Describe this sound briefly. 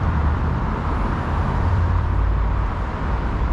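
City street traffic: motor vehicles passing with a steady low engine hum and tyre noise.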